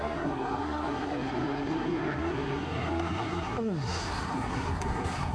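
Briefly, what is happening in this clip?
Engines of vehicles running on the race track, their pitch falling slowly as one passes by.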